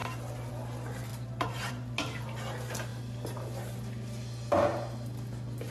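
Wooden spoon stirring cooked sweet potato leaves in a pot, scraping and clicking lightly against the pot, with one sharp knock about four and a half seconds in, the loudest sound.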